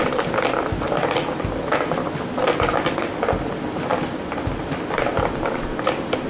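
Plastic balls clicking and rattling around a three-tier plastic cat ball-track tower as kittens bat them with their paws: a run of irregular light clicks and knocks.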